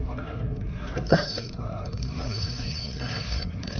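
Fishing reel being cranked steadily to reel in line, its gears making a fast, even rattling, with a short rising squeak about a second in.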